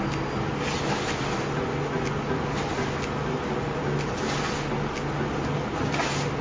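Hands rubbing and scraping a gritty sand-and-cement mix in an aluminium tray, in short bursts with small clicks of grit against the metal, over a steady background hum.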